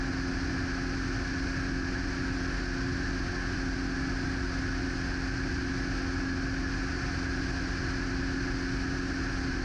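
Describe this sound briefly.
Propeller aircraft's engine and propeller droning steadily in cruise, a constant loud hum with one strong low tone over rushing noise.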